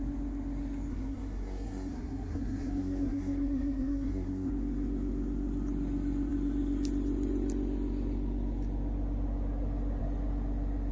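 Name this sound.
car engine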